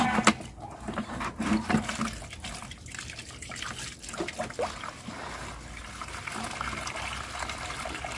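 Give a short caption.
Water trickling steadily from a hose pipe into a plastic container.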